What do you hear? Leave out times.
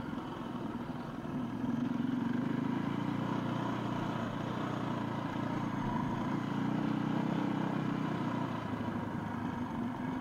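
Off-road enduro motorcycle engine running under varying throttle, its level swelling and easing.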